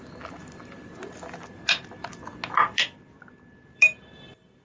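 Spoon stirring thick batter in a ceramic bowl: a faint wet scraping, then a few sharp clinks as the spoon knocks the bowl, the last one, near the end, ringing briefly.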